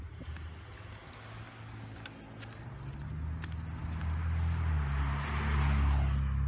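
A car driving past on the street, its engine and tyre noise swelling and loudest about five and a half seconds in.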